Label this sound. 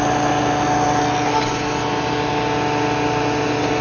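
table saw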